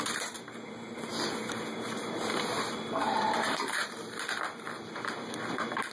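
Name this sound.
paper envelope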